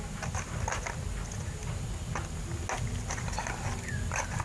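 Handling noises from a small cardboard camera box and a clear plastic packaging tray: scattered sharp clicks and taps, the loudest about two and a half seconds in and again near the end.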